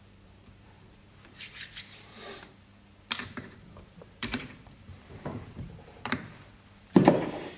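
Scattered clicks, light knocks and rubbing of small parts and tools handled on a workbench, starting after a couple of quiet seconds, with one louder thud near the end.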